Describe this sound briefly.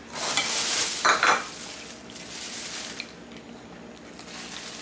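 A cat eating from a bowl of dry kibble mixed with wet food: irregular bursts of crunching and chewing, with the bowl clinking.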